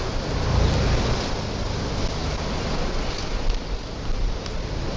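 Wind buffeting the camera's microphone: a loud, continuous rush of noise with a heavy, gusting low rumble.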